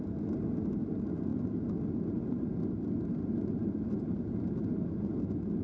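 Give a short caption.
Boeing 737 airliner landing, heard inside the cabin: a steady loud rumble of engines and rushing air through touchdown and the rollout along the runway with the ground spoilers raised.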